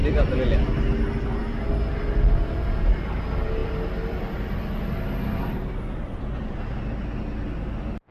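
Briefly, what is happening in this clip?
Ashok Leyland tourist coach's engine and road noise heard from the driver's cab while driving, a deep steady rumble as it runs through a road tunnel.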